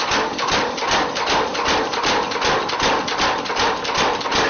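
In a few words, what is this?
power hammer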